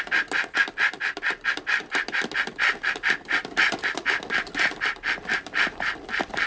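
Steam train chuffing in a steady rhythm, about four puffs a second.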